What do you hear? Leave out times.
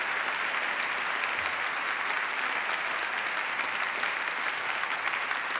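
Audience applauding.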